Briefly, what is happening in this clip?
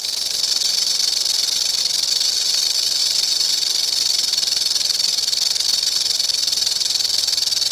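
Rattlesnake's tail rattle shaking in a continuous warning buzz: one steady, unbroken, high-pitched dry hiss that holds at an even level throughout.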